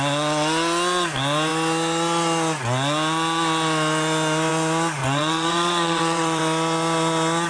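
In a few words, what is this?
chainsaw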